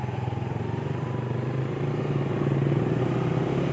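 Motorcycle engine running steadily while riding along a bumpy dirt road at night.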